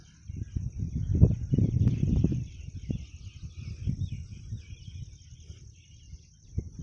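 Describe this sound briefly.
Outdoor woodland ambience.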